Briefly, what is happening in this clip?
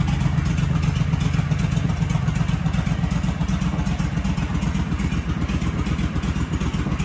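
Honda Shadow 1100 ACE's V-twin engine idling steadily, with a fast, even exhaust pulse.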